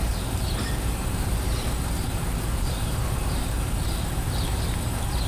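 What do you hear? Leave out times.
Outdoor background with a steady low rumble, small birds chirping off and on, and a few faint clicks.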